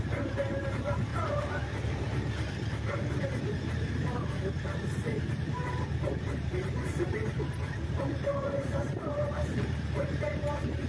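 Steady low rumble of a motorcycle riding over a cobblestone street, with faint scattered voice-like snatches over it.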